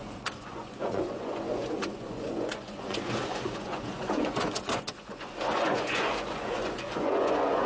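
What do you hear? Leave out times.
Lifted 4x4 pickup truck heard from inside the cab, its engine running low and steady as it crawls along a rough dirt trail.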